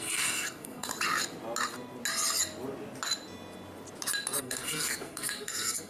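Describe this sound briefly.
A metal spoon scraping and clinking against bowls as cream cheese is scooped from a small bowl into a glass mixing bowl: a string of short scrapes and clinks.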